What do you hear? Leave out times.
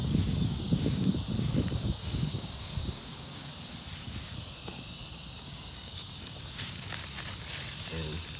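Footsteps on a grass lawn as someone walks, over steady insect chirping.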